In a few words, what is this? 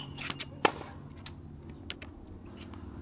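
bell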